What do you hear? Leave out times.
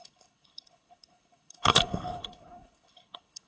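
Underwater sound picked up through a camera's dive housing on the seafloor: sparse, faint crackling clicks of the reef over a faint steady hum.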